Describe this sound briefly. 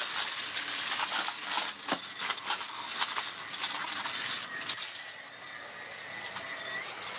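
Shark Rotator upright vacuum running on carpet while it sucks up a pile of crunchy debris, which crackles and rattles up through the machine over a steady motor whine.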